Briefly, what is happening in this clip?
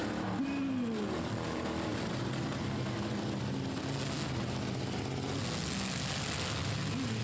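Several demolition derby cars' V8 engines running together, revving up and down.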